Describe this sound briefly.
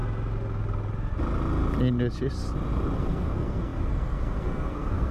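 Bajaj Avenger 220 motorcycle's single-cylinder engine running steadily while riding along a road, with wind and road noise on the camera microphone.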